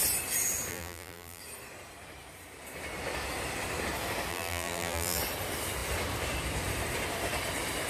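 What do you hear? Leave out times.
Long freight train of double-stacked container wagons and boxcars rolling past, with a steady rumble and clatter of steel wheels on the rails. Brief high-pitched wheel squeals come a few times.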